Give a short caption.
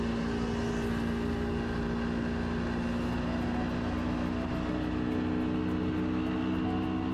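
Motorboat engine running steadily at towing speed, its pitch creeping slowly upward, over a constant rush of wind and water.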